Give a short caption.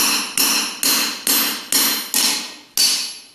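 Hand hammer striking a steel slot punch driven into a red-hot flat bar on the anvil, punching a slot for a mortise.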